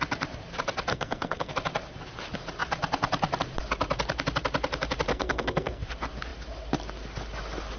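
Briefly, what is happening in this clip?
A felting needle stabbing rapidly into a ball of wool over a burlap-covered felting pad.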